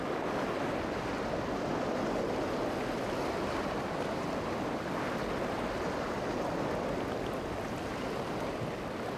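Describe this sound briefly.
Steady rush of wind and surf, with wind blowing on the microphone; the noise rises and eases slowly over the stretch.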